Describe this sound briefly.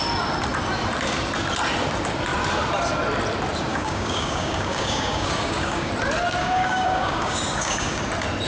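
Table tennis balls being struck by paddles and bouncing on tables.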